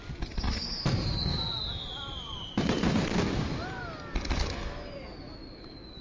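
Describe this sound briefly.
Aerial firework shells bursting overhead.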